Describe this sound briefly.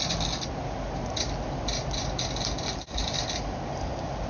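Plastic parts of a Bandai HG Gundam model kit being handled and pressed together.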